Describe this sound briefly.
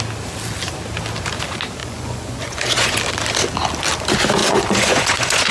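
Eating a paper-wrapped breakfast burrito: faint mouth sounds of biting and chewing, with the wrapper crinkling. The sounds are mostly sparse small clicks.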